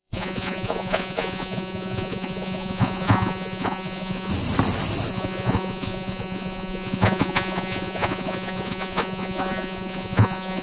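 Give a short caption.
Loud, steady, high-pitched insect chorus from the trees. Scattered faint knocks of a basketball bouncing on asphalt and distant players' voices run under it.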